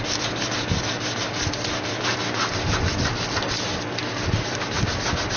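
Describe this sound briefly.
Small applicator rubbing along a tooled leather belt in quick back-and-forth strokes as colour is worked into the leather.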